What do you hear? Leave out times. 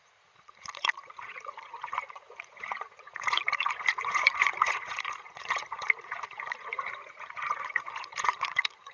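Scuba diver breathing through a regulator underwater.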